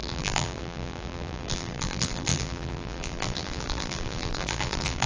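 Typing on a computer keyboard: a few keystrokes, a pause of about a second, then a quick, irregular run of keystrokes, over a steady background hiss.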